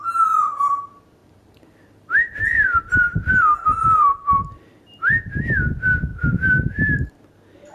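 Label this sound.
parrot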